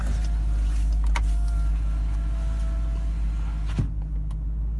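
2022 Dodge Durango SRT 392's 6.4-litre HEMI V8 idling steadily, heard from inside the closed cabin, with a couple of light clicks.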